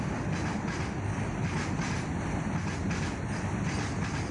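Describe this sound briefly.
Train of tank wagons rolling past close by, the wheels clattering steadily over the rail joints.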